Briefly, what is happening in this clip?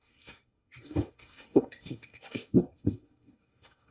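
Oracle cards being handled.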